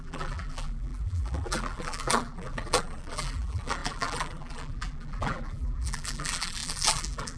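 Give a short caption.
An Upper Deck Series Two hockey card box being opened and handled.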